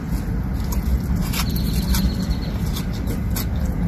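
Close-up chewing of a bacon cheeseburger, with scattered wet mouth clicks and smacks over a low steady hum.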